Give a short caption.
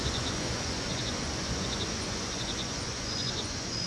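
Night crickets chirping: a steady high trill.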